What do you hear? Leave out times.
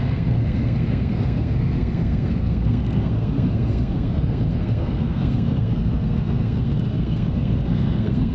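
Tokaido Shinkansen Nozomi train running at speed, heard inside the passenger car: a steady low rumble that does not change.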